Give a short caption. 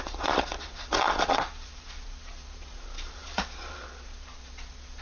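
A few light clicks and taps of small machined metal horn-plate pieces being picked up and set down on the bench and abrasive sheet.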